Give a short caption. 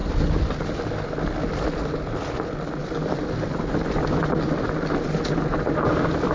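Rigid fat bike rolling down a rough dirt trail: a steady rumble from the wide tyres, with scattered clicks and knocks as the bike rattles over bumps.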